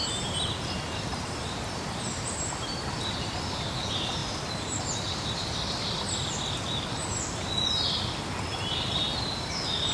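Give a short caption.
Several forest songbirds singing almost without a break, high chirps and quick trills.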